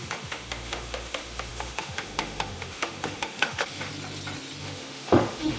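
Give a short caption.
Pancake batter being stirred by hand in a mixing bowl, the utensil clicking rapidly and regularly against the bowl.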